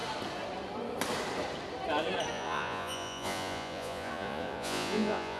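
Badminton rackets striking a shuttlecock in a fast rally, about four sharp hits a second or two apart, echoing in a large hall.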